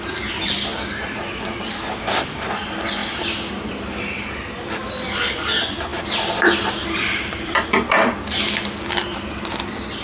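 Kitchen knife cutting through a fried gram-flour-batter-coated pav on a wooden chopping board, with a few sharp clicks of the blade on the board a little after the middle. Birds chirp in the background throughout.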